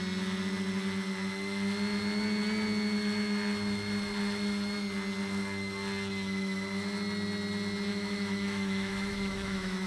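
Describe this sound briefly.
A home-built H-frame quadcopter's four 1050 kV brushless motors with 9x5 props run steadily in a hover, heard close up from the camera mounted on the frame.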